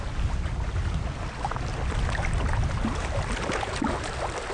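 Low wind rumble on the microphone with scattered light rustles and clicks from someone walking over grass and handling the camera. No coyote calls are heard.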